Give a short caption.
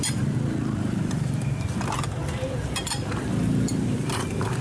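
Metal utensils clinking against a steel stockpot and serving tray as soup is ladled and served, a scattered series of sharp clinks over a steady low traffic hum and background voices.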